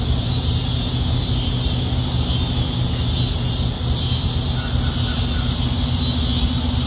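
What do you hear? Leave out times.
Outdoor garden ambience: a steady, high, continuous drone of insects over a low steady hum, with a few short bird chirps.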